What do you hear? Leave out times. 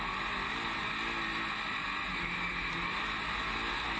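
Dirt late model's V8 engine heard from inside the cockpit at racing speed, loud and continuous. Its pitch rises and falls again and again as the car accelerates and backs off around the oval, with wind and track noise under it.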